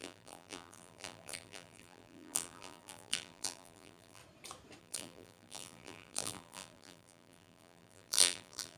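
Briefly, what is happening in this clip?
A man chewing and eating with his mouth close to the microphone.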